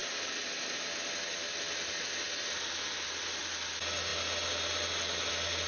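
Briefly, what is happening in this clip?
Electric woodworking power tool running steadily under power: an even rushing noise with a constant high motor whine.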